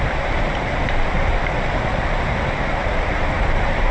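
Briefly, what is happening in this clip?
Steady wind rushing through the pine trees and over the outdoor microphone, with a low rumble underneath.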